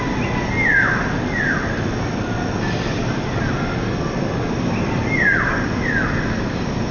Soundscapes > Urban
Dawn chorus and sunrise in a Filipino suburb. I made this recording at about 5:15AM, from the terrace of a house located at Santa Monica Heights, which is a costal residential area near Calapan city (oriental Mindoro, Philippines). One can hear the atmosphere of this place during sunrise, with some crickets, dawn chorus from local birds that I don’t know, roosters and dogs in the distance, distant traffic hum, and few vehicles passing by in the surroundings. At #11:45, one can hear cicadas starting their noise, and at #17:17, the bell from the nearby church starts ringing. Recorded in July 2025 with a Zoom H6essential (built-in XY microphones). Fade in/out applied in Audacity.